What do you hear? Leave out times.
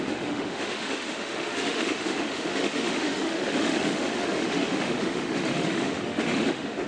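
Mixed freight train's cars (tank cars, covered hoppers, coil cars) passing close by: a steady loud noise of steel wheels on rail, with wheels clicking over the rail joints.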